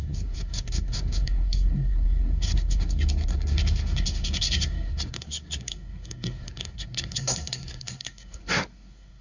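Sandpaper scratching over the small copper contacts of a snowmobile throttle/stop switch in a run of short strokes, rubbing off dirt and grime buildup. A low rumble runs under the first half, and there is a single sharp knock near the end.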